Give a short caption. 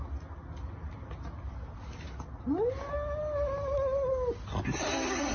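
Domestic cat giving two long, drawn-out yowls.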